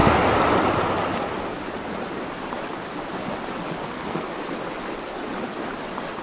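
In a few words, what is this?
water splash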